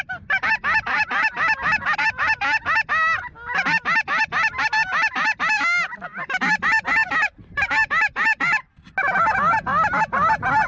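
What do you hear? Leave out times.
A large flock of snow geese calling overhead: a dense, continuous chorus of rapid, overlapping high-pitched honks.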